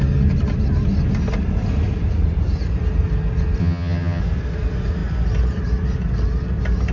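Hydraulic pump and motor of a long-boom Caterpillar RC hydraulic excavator running steadily as the arm lowers the bucket to dig soil. The hum shifts in strength about three-quarters of the way through as the load changes. A few sharp clicks come through, one early and one near the end.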